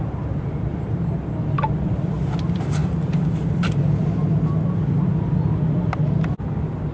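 A steady low engine drone that swells a little from about one and a half seconds in, with several short high chirps scattered over it. The sound cuts out for an instant shortly before the end.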